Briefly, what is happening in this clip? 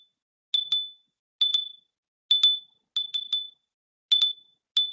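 A small handbell being rung: a series of short, single strokes, each one clear high tone that dies away quickly. The first few strokes are faint.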